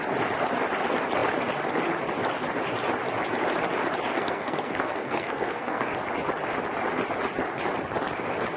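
Audience applause, steady and even.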